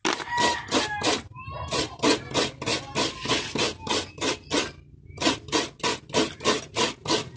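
Fresh coconut meat being grated over a metal basin: steady rasping strokes, about three to four a second, with a short pause about four and a half seconds in.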